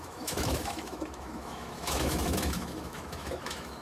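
Birmingham Roller pigeons cooing in a loft, with two short rustling bursts, about half a second in and, louder, around two seconds in.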